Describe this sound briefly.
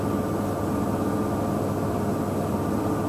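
A steady mechanical hum holding several fixed tones, unchanging throughout.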